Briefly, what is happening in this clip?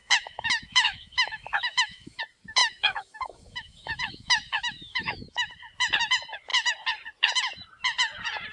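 A flock of Eurasian coots calling.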